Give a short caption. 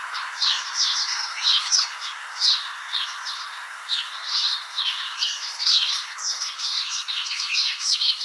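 Several garden songbirds chirping and singing at once, a busy mix of quick high notes and trills.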